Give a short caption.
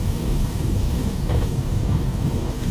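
Noodles sizzling as they are stir-fried in a large wok and tossed with a metal ladle, over a steady low rumble.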